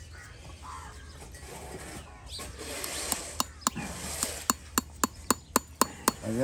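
Hammer driving nails through an iron horseshoe into a horse's hoof: quick, light metallic taps about four a second, starting about halfway through.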